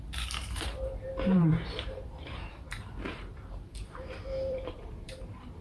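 Crisp bite into a slice of raw, thick-walled red bell pepper, then chewing with faint crunching. About one and a half seconds in, a short voiced hum falling in pitch is the loudest sound.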